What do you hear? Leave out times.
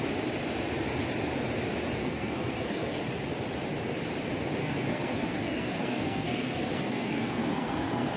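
Steady rushing of river water, an even noise with no breaks.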